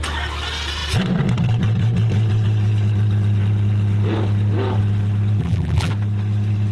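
Apollo IE's 6.3-litre naturally aspirated V12 being started: about a second of starter whirring, then the engine catches about a second in and settles straight into a steady, even idle. A brief click comes near the end.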